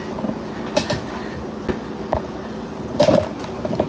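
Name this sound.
chirping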